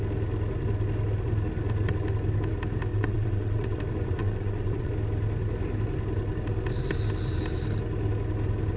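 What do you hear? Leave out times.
A boat's engine running steadily at low speed, a deep, even hum.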